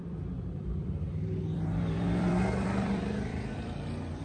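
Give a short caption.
Supercars accelerating hard away one after another, their engines revving up.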